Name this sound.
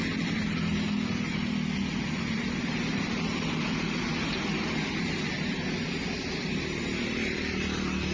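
motorcycle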